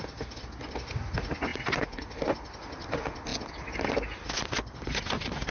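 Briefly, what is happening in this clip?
Hand tools and metal parts clicking and clinking, a dozen or so sharp taps at uneven intervals over a low steady hum.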